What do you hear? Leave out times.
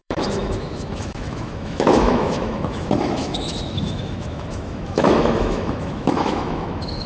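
Tennis practice rally on an indoor hard court.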